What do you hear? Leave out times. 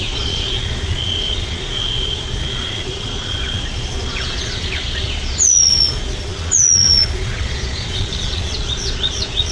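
Eurasian penduline tit calling.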